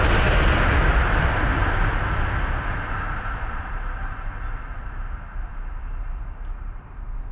ICE station, Limburg an der Lahn, Deutschland - high speed train
ICE train passing-by at high speed
(Sony PCM D50, DPA4060)
Limburg, Germany